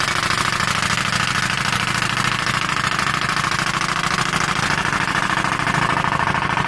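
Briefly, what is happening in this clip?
Air-powered concrete pipe drilling machine.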